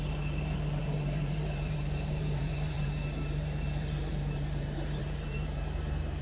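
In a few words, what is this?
rail vehicle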